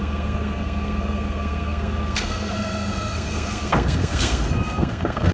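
McNeilus front-loading garbage truck running at idle with a steady high whine as its arm lifts a cart, the whine stepping up in pitch about two seconds in. About three and a half seconds in, a sudden loud burst as the hopper load ignites, followed by further bursts, then the sound cuts off.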